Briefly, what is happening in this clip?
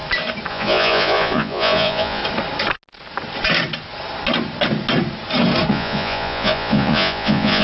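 Hand-operated steel compressed-earth block press being worked: metal scraping and rubbing with knocks as the lever, mould and drawer are moved, in irregular bursts.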